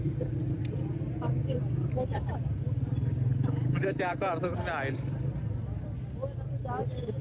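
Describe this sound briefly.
Steady low drone of a motor vehicle engine running close by amid street traffic.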